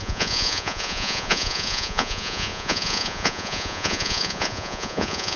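Wind buffeting the microphone on a sailboat running fast in a strong breeze, a steady low rumble, with irregular sharp clicks and rattles several times a second.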